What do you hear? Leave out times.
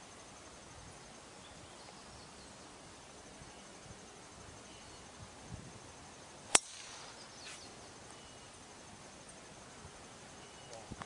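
A driver striking a golf ball off the tee.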